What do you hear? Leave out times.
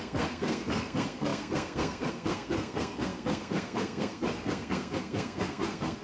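LMS Black 5 two-cylinder 4-6-0 steam locomotive working away, its exhaust chuffing in a fast, steady rhythm of hissing beats.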